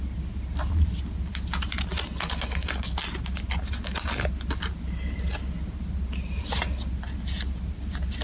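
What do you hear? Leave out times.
Foil booster pack wrapper crinkling as it is handled and opened.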